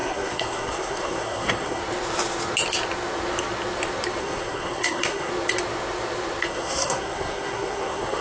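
Scattered light metal clicks and taps of a small screwdriver and open-end wrench on the screw and nut that set the timing-belt tension on a laser rotary roller, over a faint steady hum.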